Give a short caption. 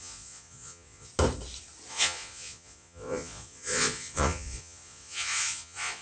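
Masking tape being pulled off the roll and torn, with paper towel rustling as it is wrapped and taped around a wooden block. The handling is broken by several sharp, short sounds.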